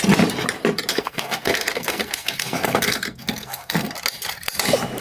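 Rapid hard-plastic clicking, tapping and scraping as the chrome-plated trim ring is worked loose from a Mercedes-Benz W204 C-Class halogen headlight's projector, its small locking clips clicking against the housing.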